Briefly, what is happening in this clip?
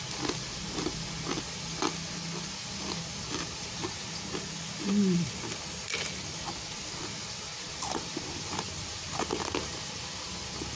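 Crispy battered fried tempeh (tempe kriuk) crunching as it is broken and eaten: scattered, irregular crunches and crackles over a faint steady hiss.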